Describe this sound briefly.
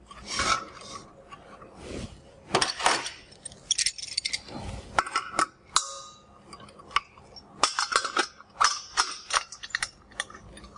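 Irregular clinks, taps and knocks of metal and glass being handled as a Soxhlet extraction column is set onto its stainless steel boiler and clamped at the joint.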